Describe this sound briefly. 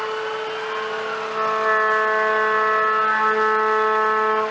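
Heavy-duty tow truck air horns blown in long steady blasts and bursts of short toots as the trucks pass, with a siren rising and falling faintly underneath.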